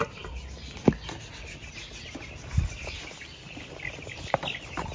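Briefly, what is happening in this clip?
Pot of seafood broth boiling over a wood fire.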